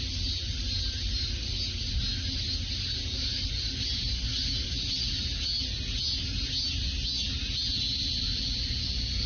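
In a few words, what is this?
insects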